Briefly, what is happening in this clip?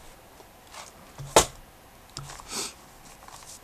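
Paper journal pages and cards being handled and turned: light rustling and soft taps.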